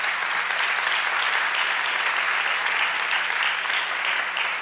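Audience applauding: steady clapping from a seated crowd of many people.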